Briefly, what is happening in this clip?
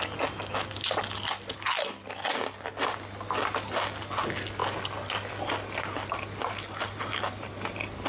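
Close-up eating sounds: chewing fried flat rice noodles with frequent crisp crunches of puffed crackers, many small irregular crackles, over a low steady hum.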